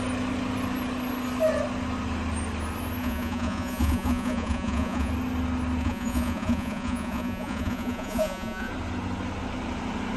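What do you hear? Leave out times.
Diesel engine of a Mack front-loader garbage truck running steadily, with a few faint knocks and a brief air hiss.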